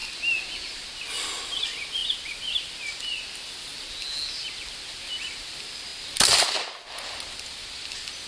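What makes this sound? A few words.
handgun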